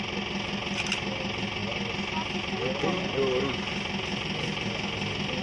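A vehicle engine idling with a steady, evenly pulsing hum. Low voices talk briefly a little past halfway, and there is one sharp click just under a second in.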